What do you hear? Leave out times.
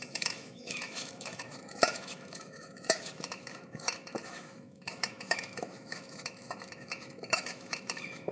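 Hands squeezing and mixing a soft mash of boiled potato and paneer in a stainless steel bowl, with irregular small clicks and taps against the metal.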